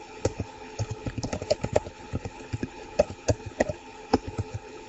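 Typing on a computer keyboard: irregular keystrokes clicking in quick runs of several a second, with short pauses between runs.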